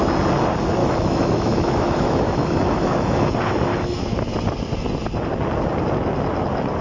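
Honda SH50 scooter's 49 cc two-stroke engine running at speed under a steady rush of wind over the microphone. The engine is pulling well, running properly on a newly fitted ignition coil.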